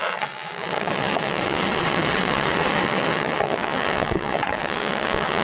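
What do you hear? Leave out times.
Steady rushing noise from the soundtrack of a camcorder's outdoor night footage, played over the hall's speakers.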